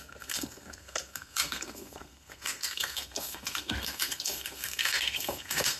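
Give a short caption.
Plastic cord zipper being zipped closed around a bundle of cables.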